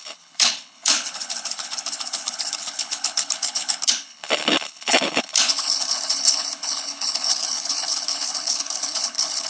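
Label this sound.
cassette deck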